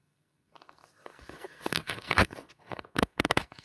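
A handheld camera being moved, making rustling and clicking handling noise. It starts after a moment of silence and comes in quick runs about two and three seconds in.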